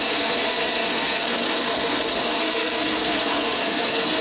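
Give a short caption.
Mini lathe running steadily with a constant motor and gear whine while boring a brass cylinder.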